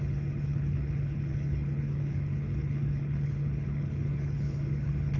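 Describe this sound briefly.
Steady low drone of a jet airliner's cabin, its engines idling and air-conditioning running while the aircraft sits stopped.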